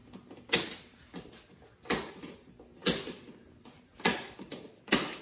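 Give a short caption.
Glazier's point driver shooting points into a wooden window sash to hold the glass.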